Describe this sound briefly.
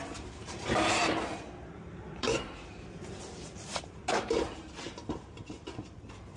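Metal clanks and scraping from a hand tool being worked on the hub of a furnace blower wheel inside its sheet-metal housing.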